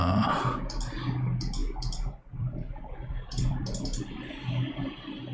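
Computer mouse clicks: a few sharp clicks in small clusters, about a second in, around two seconds in and again near four seconds, over a faint low steady hum.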